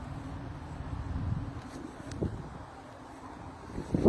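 Wind rumbling on a phone microphone outdoors, with a couple of faint knocks about two seconds in.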